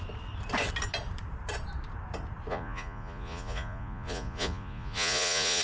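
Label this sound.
cordless drill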